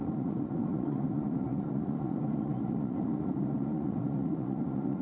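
Steady low drone of an airplane in flight heard from inside the cabin: engine and airflow noise, even and unchanging, during the descent to land.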